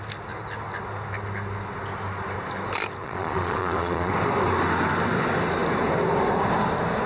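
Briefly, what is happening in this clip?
Mallard ducks quacking in short bursts on a pond.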